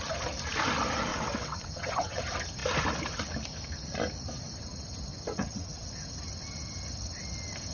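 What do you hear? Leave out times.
Steady high-pitched insect chorus.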